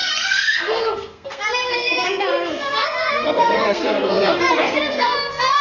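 A group of boys shouting and cheering excitedly, many voices overlapping, with a brief lull about one and a half seconds in and long drawn-out calls near the end.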